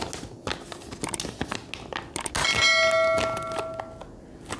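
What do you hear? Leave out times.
Clear plastic component bags crinkling and rustling in irregular bursts as they are handled and opened.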